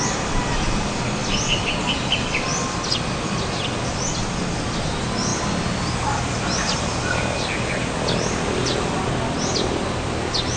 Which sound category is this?
Soundscapes > Urban